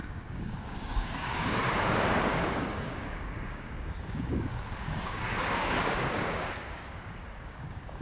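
Lake Michigan waves breaking and washing up on a sandy beach, rising and falling twice, with wind rumbling on the microphone.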